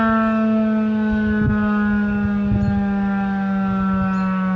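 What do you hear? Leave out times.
Federal Signal 2001-130 single-tone electromechanical warning siren winding down after its test, one steady tone sliding slowly and evenly lower in pitch as the rotor loses speed.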